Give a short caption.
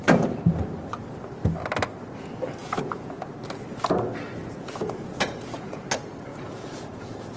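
Scattered metallic clicks, knocks and short scrapes of a filter wrench and hands working a tight spin-on engine oil filter loose on a grader's engine.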